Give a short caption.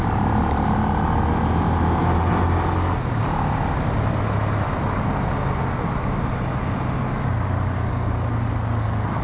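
Motorcycle engine running steadily while riding.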